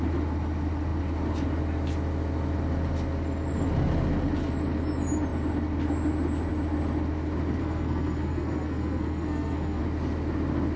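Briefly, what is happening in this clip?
Cabin sound on board a 1999 NovaBus RTS transit bus: its Cummins ISC inline-six diesel runs with a steady low drone.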